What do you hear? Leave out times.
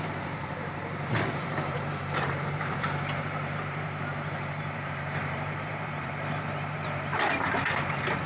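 JCB 3DX backhoe loader's diesel engine running steadily while its backhoe loads earth into a steel tractor trolley. Several loud knocks and thuds break in.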